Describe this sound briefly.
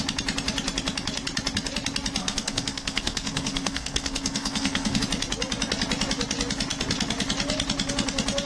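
Petter stationary diesel engine running steadily on straight jatropha oil, with an even, fast beat and a constant low drone.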